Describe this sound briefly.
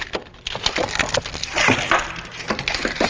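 A wire harness being fed through a truck's firewall: irregular rustling and scraping of plastic-covered wires.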